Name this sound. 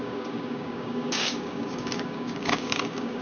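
paper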